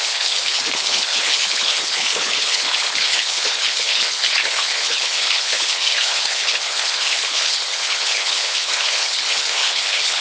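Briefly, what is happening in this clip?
Heavy rain pouring onto flooded pavement and trees, a steady dense hiss of drops hitting standing water.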